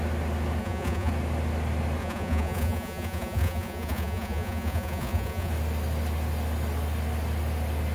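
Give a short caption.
A band sawmill running steadily with a constant low drone from its drive. A hiss above the drone gets louder and softer a few times.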